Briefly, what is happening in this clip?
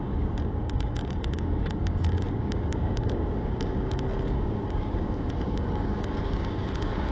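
Steady road and engine rumble of a moving car, with many faint sharp ticks.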